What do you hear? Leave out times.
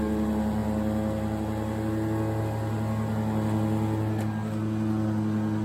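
Kubota ZD1211 zero-turn mower's three-cylinder diesel engine running steadily at working speed while the deck cuts grass.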